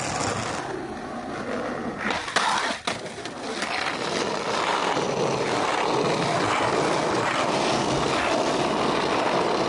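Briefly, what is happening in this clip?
Skateboard wheels rolling over rough asphalt, with a few sharp wooden clacks of the board popping and landing.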